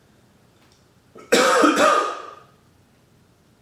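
A man clearing his throat with a cough: two loud harsh bursts about half a second apart, starting about one and a half seconds in and fading within about a second.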